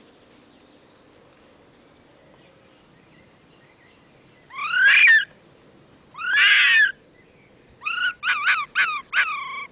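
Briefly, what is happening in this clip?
Fox cub calling out with high-pitched cries.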